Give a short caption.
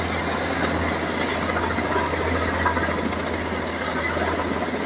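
Kamov firefighting helicopter flying with a water bucket slung below: a steady, loud rotor and engine drone with a deep, slightly pulsing low hum.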